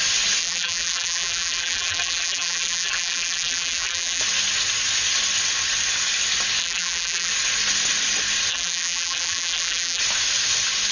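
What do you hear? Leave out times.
Bhetki fish head and bone pieces sizzling in hot oil in a frying pan.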